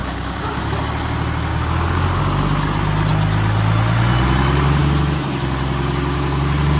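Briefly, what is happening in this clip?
Isuzu 6WF1 inline-six diesel running on a test stand.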